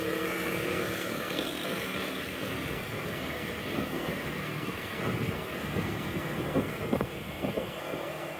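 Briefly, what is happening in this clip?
Motorbike running at steady road speed, heard from the rider's seat, with wind and road noise.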